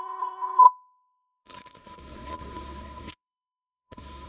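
TV test-pattern tone: a steady 1 kHz beep lasting nearly a second. It is followed by two stretches of electrical buzz and static with a low hum, a longer one of about a second and a half and a shorter one near the end.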